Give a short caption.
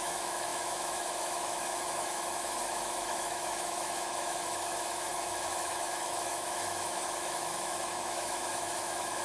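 Steady hum of a running electric motor with an even hiss over it, unchanging in level or pitch throughout.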